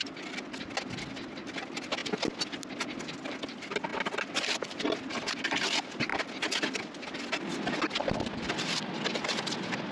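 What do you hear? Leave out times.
Blue painter's tape being pulled off the roll and pressed along the seams of primed sheet metal, making a string of short crackles, scrapes and taps.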